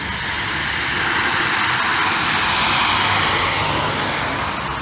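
A car passing by on the road: tyre and road noise swelling to a peak about three seconds in, then fading.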